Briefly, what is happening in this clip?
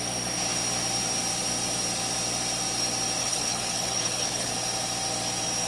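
CNC router running, its spindle spinning.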